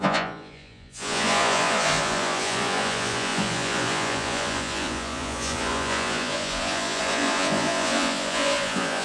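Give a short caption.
Pressure washer jet spraying into a steel mixer hopper, washing out concrete residue: a steady hiss of water on metal.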